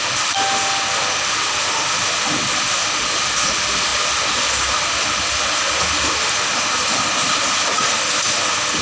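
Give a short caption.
Steady hiss of an aquarium filter running and water circulating, with a few faint clicks.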